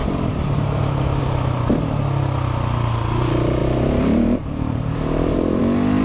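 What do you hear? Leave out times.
KTM 690 SMC R's single-cylinder engine revving hard under acceleration, its pitch climbing and falling again and again, with brief sharp drops as the throttle closes or a gear is shifted.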